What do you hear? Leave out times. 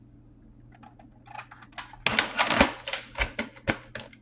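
Plastic clicking and clattering of a VHS cassette and its case being handled and put away, in irregular bursts.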